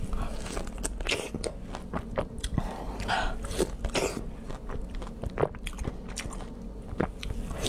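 Close-miked biting and chewing of fresh star fruit (carambola): a quick, irregular run of crunches and clicks.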